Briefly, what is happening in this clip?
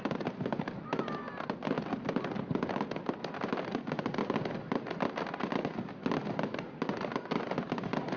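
Aerial fireworks display at full intensity.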